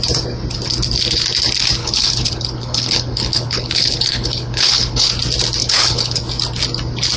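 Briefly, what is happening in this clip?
Foil trading-card booster pack being torn open and the cards inside handled and flicked through.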